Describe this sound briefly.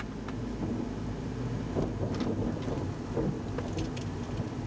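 Steady low rumble of a car's engine and road noise heard from inside the cabin while driving slowly, with a few light clicks and knocks.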